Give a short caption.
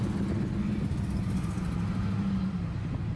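Norfolk Southern intermodal freight train rolling past, its well cars making a steady low rumble with a dense, rapid clatter of steel wheels on rail, heard through an open car window.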